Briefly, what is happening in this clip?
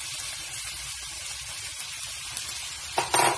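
Chicken and mixed vegetables sizzling steadily in a hot wok as they are stir-fried, with a spatula scraping and clattering against the pan now and then.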